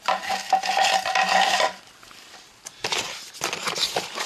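Firework tubes and their packaging being handled: rustling and clattering of plastic-wrapped tubes and cardboard in two bouts, the first ending about two seconds in and the second starting about a second later.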